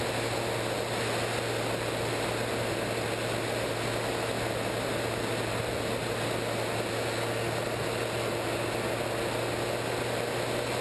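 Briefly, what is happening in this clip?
Electric motor and propeller of an RC plane heard from its onboard camera in flight: a steady hum under a constant rush of noise.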